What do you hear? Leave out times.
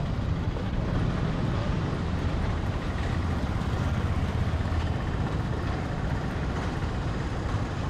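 Town road traffic heard from a moving bicycle: a steady low rumble of passing vehicles, with horns beeping several times.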